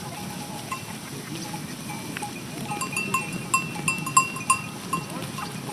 Platak, M. Pribenis, flock of sheep